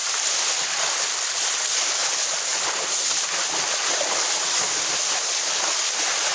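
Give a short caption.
Water rushing and spraying along the hull of a Laser SB3 sportboat planing downwind, a loud steady hiss mixed with wind buffeting the microphone.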